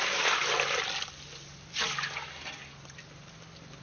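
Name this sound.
pouring water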